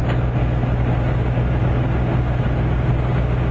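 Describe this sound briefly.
Interior drone of a 1997 Geo Metro under way: a steady low engine and drivetrain hum with road and tyre noise from a wet road.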